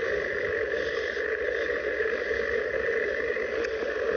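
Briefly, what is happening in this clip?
Steady wind rush buffeting a phone's microphone on a moving road bike.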